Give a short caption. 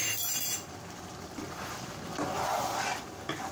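Metal spoon knocking and scraping in a kadai as yogurt is stirred into a chicken curry.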